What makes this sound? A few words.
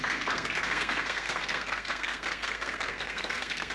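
crowd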